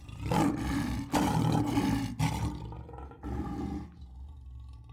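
Lion roaring: four or so rough, growling roars in quick succession over about four seconds, fading to a low rumble near the end.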